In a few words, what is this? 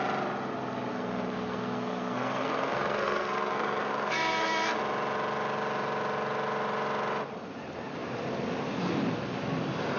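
boat engine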